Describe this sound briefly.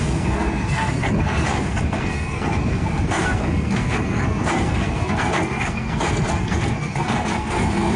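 Hyundai crawler excavator's diesel engine running steadily under load while the bucket works through crushed stone, with scattered knocks and clatter of stones.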